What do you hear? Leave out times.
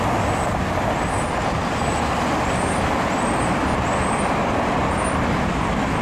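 Road traffic.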